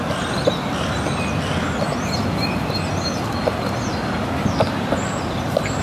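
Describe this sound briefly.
Carrion crows' beaks pecking at a small plastic food box: several sharp single taps spread irregularly.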